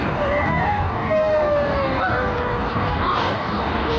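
Canada geese calling on the water: short honks about two seconds in and just after three seconds, with a longer thin call drawn out through the middle.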